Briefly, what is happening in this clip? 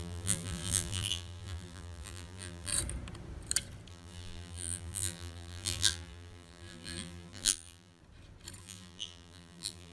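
Steel tweezers picking and prying flaky rust scale off a heavily corroded iron sheet cutter: irregular sharp clicks and crackles as the metal tips break off crusty rust.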